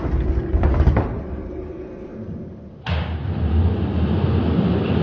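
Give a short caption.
Die-cast Hot Wheels monster trucks rolling down an orange plastic track.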